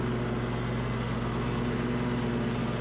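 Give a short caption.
An engine running steadily at an even speed throughout, with no revving or change in pitch.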